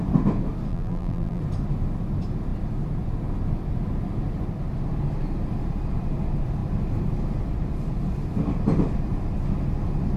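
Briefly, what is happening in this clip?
JR West 225 series 5100 electric train running at speed, heard from on board. A steady rumble of wheels on rail, broken by an occasional knock as the wheels cross rail joints.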